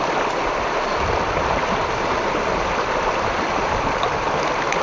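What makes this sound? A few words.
stream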